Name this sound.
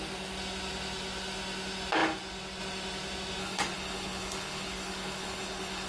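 3D printer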